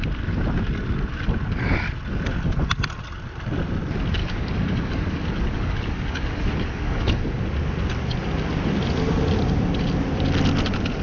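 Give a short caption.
Steady rush of wind and road noise on the microphone of a camera riding on a moving bicycle.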